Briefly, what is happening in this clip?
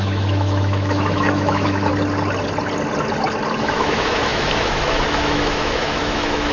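Shallow stream water burbling and trickling over stones.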